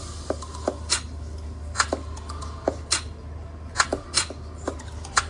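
Close-miked mouth eating sounds: wet smacking and chewing clicks from a mouthful of instant noodles, sharp and irregular at about two a second, over a steady low hum.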